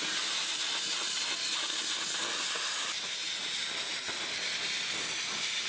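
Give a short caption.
Hand-held plasma cutter cutting through a car's sheet-metal body panel, giving a steady hiss.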